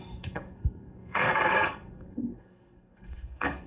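Kitchen utensils and dishes clattering, with a loud scraping clatter about one and a half seconds in and a sharp clink near the end.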